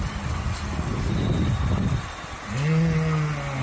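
Low rumbling noise, then about three seconds in a man's voice hums a long low 'mmm', falling slightly in pitch.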